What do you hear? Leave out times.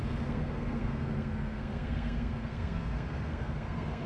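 City street traffic.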